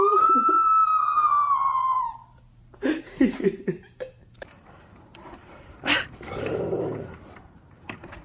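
Small long-haired dog howling: one long howl that sweeps up in pitch and holds, breaking off about two seconds in, followed by a few short yelps. Later, much fainter, a sharp click and a short muffled noise.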